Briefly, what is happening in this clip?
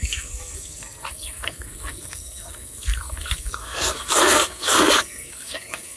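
A person slurping noodles in loud bursts.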